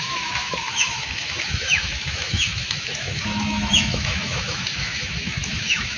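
Birds calling: about five short, high, falling chirps spaced irregularly, over a faint steady outdoor hiss.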